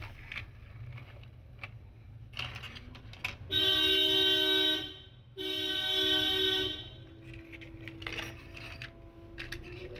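Two long horn-like toots, each about a second and a half with a short break between, amid light knocks and clicks of plastic toy vehicles being moved on a concrete floor.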